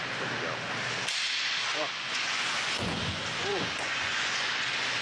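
Ice hockey play: four sharp cracks of sticks hitting the puck and ice over a steady rink rumble, with a couple of short shouts from the players.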